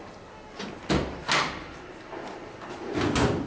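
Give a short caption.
A series of about half a dozen sharp bangs and slams, as doors and metal school hallway lockers are banged open and shut.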